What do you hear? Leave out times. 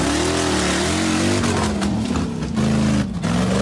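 Off-road vehicle engine revving hard in repeated bursts, its pitch swinging up and down.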